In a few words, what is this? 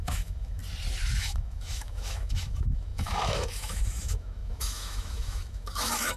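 knocking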